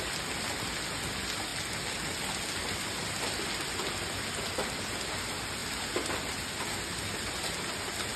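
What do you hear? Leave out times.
Heavy rain mixed with hail coming down: a steady, dense hiss with scattered sharp taps of stones striking nearby surfaces.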